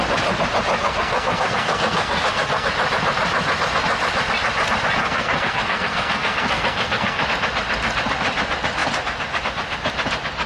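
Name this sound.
steam locomotive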